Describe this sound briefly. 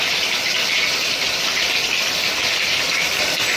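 Boiled chicken stock with tomato poured from a saucepan onto raw rice in a pot.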